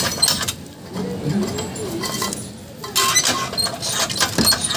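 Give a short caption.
Hydraulic floor jack being worked with its long steel handle: irregular metal clicks and rattles as the handle is fitted into the jack and moved.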